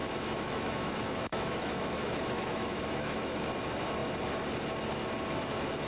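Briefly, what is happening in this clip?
Fellows gear shaper running while cutting a gear under flowing cutting oil: a steady mechanical noise with a few constant tones.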